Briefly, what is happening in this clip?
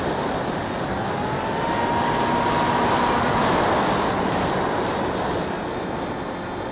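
A few clicks.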